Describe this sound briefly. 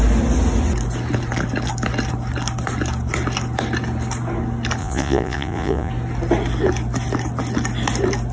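A husky licking into the neck of a plastic drink bottle.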